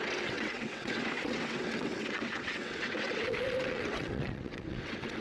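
Mountain bike rolling over a rocky dirt trail: tyres crunching over dirt and rock, with bike rattle and two sharp knocks a little after half a second in.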